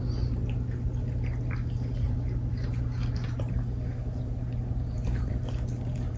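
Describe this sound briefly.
Cats chewing and tearing at blades of potted cat grass: faint, irregular crunchy clicks over a steady low hum.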